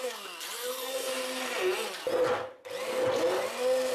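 Handheld immersion blender running in a glass jug, blending chunks of watermelon with crushed ice; the motor's pitch dips and recovers over and over as it bogs under the load. It stops briefly about two and a half seconds in and then starts again.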